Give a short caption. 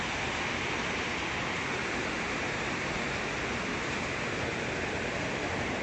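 Steady, even din of a graphite processing plant's machinery running, with a faint low hum coming and going.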